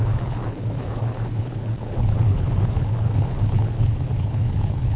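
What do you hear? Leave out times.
Wind rumbling over a helmet camera's microphone as the bike rolls along a paved path, with a thin steady high-pitched whine.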